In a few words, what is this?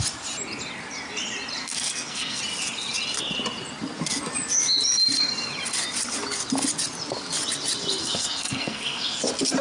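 rooster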